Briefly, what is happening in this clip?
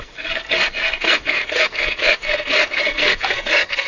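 Bow saw cutting through firewood logs in quick back-and-forth strokes, in several runs with short breaks between them.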